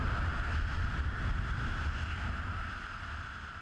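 Freefall wind rushing over the camera microphone: a loud, steady roar with a hissing band running through it.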